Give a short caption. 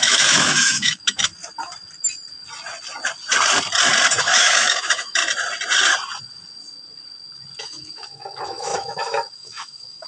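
Wooden profile template scraping along wet cement mortar, drawn by hand to shape a moulded ridge profile.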